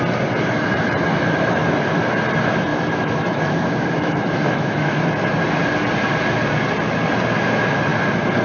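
A moving bus heard from inside the cabin: steady rumbling engine and road noise with a steady high whine. It cuts off suddenly near the end.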